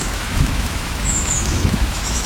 Piatkowo district, Marysienki alotments - storm return
storm returns. fine drops of rain disperse over leaves. some heavy drops hit the body of the recorder. thunder lurk in the distance.
Poznań, Poland